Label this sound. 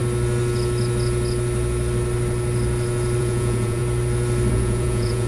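hum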